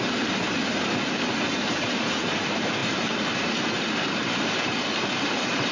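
Freight train of ballast hopper wagons rolling past behind an electric locomotive: steady, even noise of wheels on rail.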